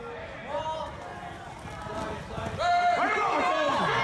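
Several people shouting from the sidelines during a football play, quiet at first, then swelling into loud overlapping yelling about three seconds in.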